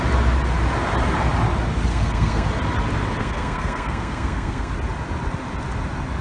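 Road traffic on the adjacent street: cars driving past with a steady tyre-and-engine rumble, loudest at the start and slowly easing off.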